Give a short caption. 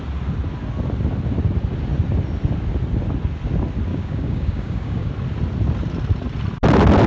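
Wind rushing over a phone microphone while travelling along a road, with a steady low rumble of vehicle and road noise.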